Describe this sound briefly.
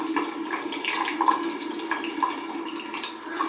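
Bathroom sink faucet running a thin, steady stream of water into the basin, with small irregular splashes.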